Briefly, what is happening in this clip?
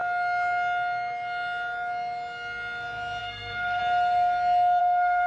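Federal Signal 2001-SRN single-tone chopper siren sounding a steady Alert tone. Its loudness swells and fades as the rotating head sweeps around.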